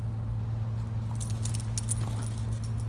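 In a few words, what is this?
dog tags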